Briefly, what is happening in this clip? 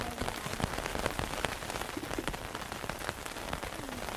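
Steady rain pattering on a tarp, a dense spread of small drop ticks.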